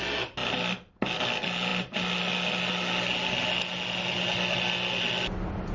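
Small electric citrus juicer (Dashin brand) running steadily, its motor spinning the reamer as lime halves are pressed onto it. The sound cuts out briefly a few times early on and stops near the end.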